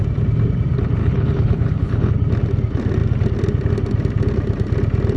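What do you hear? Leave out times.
Heavy Indian touring motorcycle's V-twin engine running at low speed on a dirt road, with a continuous rattle of the ride over the rough gravel surface.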